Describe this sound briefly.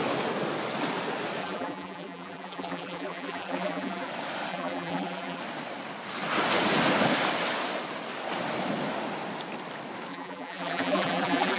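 Small bay waves breaking and washing up onto a sandy beach.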